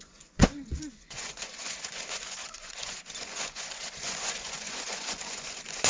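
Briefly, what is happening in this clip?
Rummaging through plastic sacks and stored containers.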